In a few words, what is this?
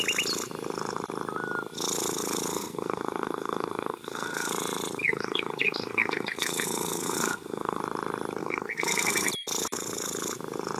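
cat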